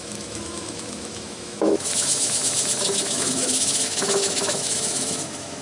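Sanding pad rubbed back and forth over the painted steel blade of a meat cleaver: a faint, scratchy rasp that starts about two seconds in. Just before the rubbing starts there is a short knock.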